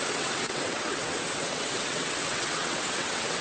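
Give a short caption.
Rushing water of a small rainforest waterfall and stream, a steady hiss heard across several cut-together clips.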